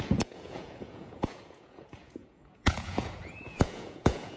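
Fireworks exploding overhead: a string of sharp bangs and pops, the loudest about two and a half seconds in, with two more sharp reports a second or so later. A brief whistle rises and falls around three and a half seconds in.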